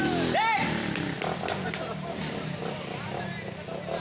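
Dirt bike engine running steadily at low revs, with a person's shouts in the first second and a few sharp clicks between one and two seconds in.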